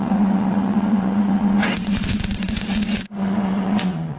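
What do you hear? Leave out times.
Hobart wire-feed welder spot-welding a nut onto a steel bracket.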